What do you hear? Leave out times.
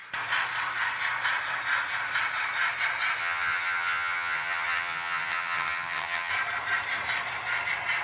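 OO gauge model trains running on the layout's track.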